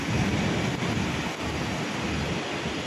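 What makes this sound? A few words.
wind noise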